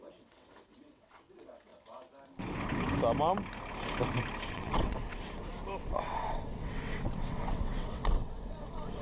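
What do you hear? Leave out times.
Engine and road noise heard inside a moving minivan's cabin.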